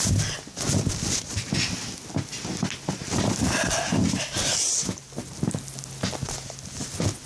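Irregular knocks, thumps and rustling from close handling, as plush pillows are gathered and set down right by a phone lying face-up.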